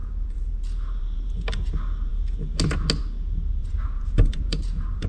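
Scattered small clicks and taps of multimeter test probe tips being set into and moved about the slots of a 30-amp 240 V outlet, over a low steady hum. The clicks come irregularly, about seven of them, and the sharpest falls about four seconds in.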